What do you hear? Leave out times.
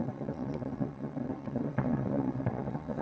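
Distant fireworks booming, the reports merging into a continuous rolling rumble, like far-off thunder, with a few faint sharp cracks.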